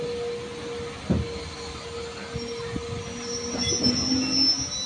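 Railway carriage wheels rolling slowly along the track, with a steady wheel squeal that fades out about three and a half seconds in, and two sharp knocks from the wheels on the rails, one about a second in and a louder one near the end.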